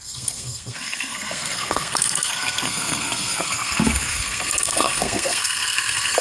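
Water running from a plastic storage tank's tap into a plastic jerrycan, a steady filling rush that builds up just after the start. A few sharp knocks come about one and a half seconds in and again about four and a half seconds in.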